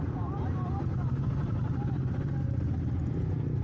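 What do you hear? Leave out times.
Motorcycle engine running steadily under way with road and wind noise.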